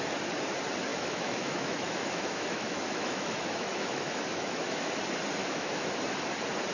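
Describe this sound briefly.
Mississippi River white water rushing steadily over a broad rock ledge, an even, continuous wash of noise.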